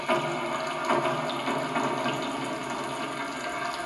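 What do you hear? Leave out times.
Live experimental sound performance of amplified kitchen objects: a dense, water-like hiss full of fine crackles, as made with popping candy, a straw, a knife and modified kitchen tools.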